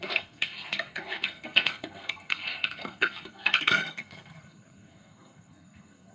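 Metal spoon stirring liquid in a ceramic mug, with quick repeated clinks against the inside of the cup. The stirring stops about four seconds in.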